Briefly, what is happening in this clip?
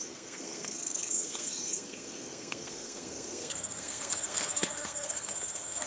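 A high-pitched insect chorus of crickets trilling steadily.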